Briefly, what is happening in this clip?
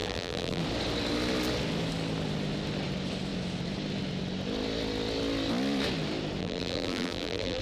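2004 Honda CRF250R's single-cylinder four-stroke engine running hard along the trail. Its pitch rises and falls over and over as the throttle is opened and rolled off.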